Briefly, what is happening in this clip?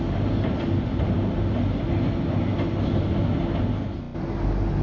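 Electrolux Professional WN6-14 commercial front-loading washing machine running its rinse cycle: the drum turns the wet laundry with a steady rumble and motor hum.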